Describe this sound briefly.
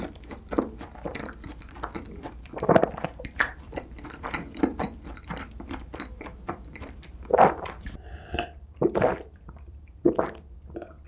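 Close-miked eating of flaky croissant pastry.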